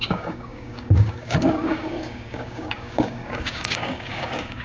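Handling noises close to the microphone: scattered knocks, taps and rustles, the loudest a heavy thump about a second in and a sharp knock a little after three seconds.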